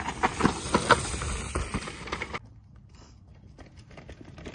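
Mountain bike tyres rolling over dry leaf litter and dirt, with many small crackles and clicks. The sound cuts off suddenly about two and a half seconds in, then builds again faintly near the end as a bike comes closer.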